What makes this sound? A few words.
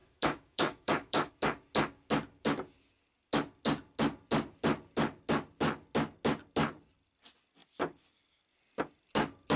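hammer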